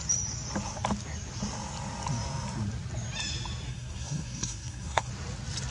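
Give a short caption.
Monkeys shifting on dry leaf litter: scattered small crackles and clicks. A few short high chirps come through.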